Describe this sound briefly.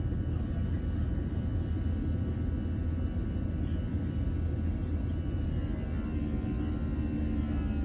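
Airbus A320 jet engines and airflow heard from inside the passenger cabin while climbing.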